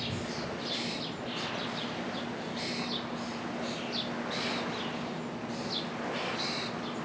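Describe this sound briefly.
Wild birds chirping and calling over and over in quick short notes, with a steady low hum underneath.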